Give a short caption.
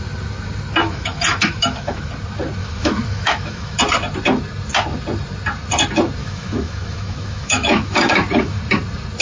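Wrench working the nut of a front stabilizer (sway bar) link while it is fitted: irregular metallic clicks and clinks, coming in several quick clusters.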